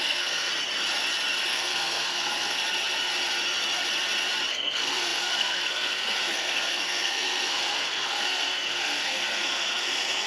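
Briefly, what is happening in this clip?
1911 Hendey cone-head lathe running as a twist drill cuts into a spinning bearing-bronze bushing.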